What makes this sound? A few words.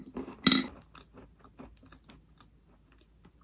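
cookie eating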